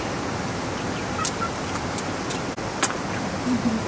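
Steady background hiss with a few short, faint calls of domestic fowl and two sharp clicks about a second and a half apart.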